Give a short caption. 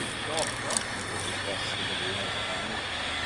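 Radio-controlled O&K model hydraulic excavator working, its pump and motors giving a steady mechanical hum with several fixed tones, with voices in the background.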